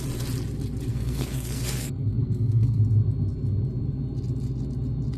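Plastic cling film crinkling and rustling as it is handled and peeled off, cutting off abruptly about two seconds in; after that only a low steady hum with a faint tick or two.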